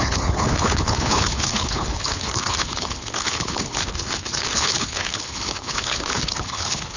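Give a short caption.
Footsteps crunching through fresh snow at a walking pace.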